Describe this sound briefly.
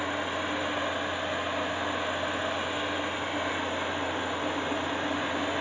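Yanmar YH850 combine harvester's diesel engine running steadily at close range with a constant hum as the crawler-tracked machine moves slowly forward.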